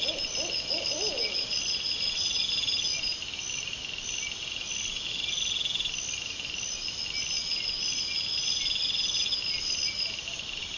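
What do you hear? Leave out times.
Night insects chirping in a steady repeating pattern.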